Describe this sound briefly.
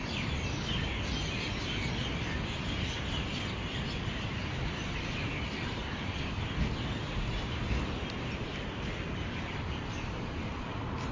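Many small birds chirping together over a steady low background rumble.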